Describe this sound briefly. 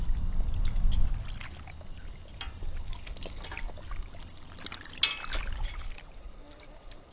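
Water from a garden hose pouring and splashing into a metal bowl as raw quail are rinsed by hand.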